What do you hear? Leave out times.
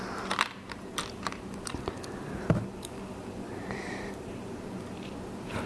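Small plastic LEGO bricks clicking and tapping as they are picked up, handled and pressed together, in irregular short clicks over a steady low hum.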